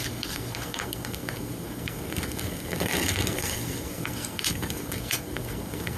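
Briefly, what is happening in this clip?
Thin plastic paint cup crinkling and clicking as gloved hands squeeze and handle it: scattered sharp clicks in short clusters.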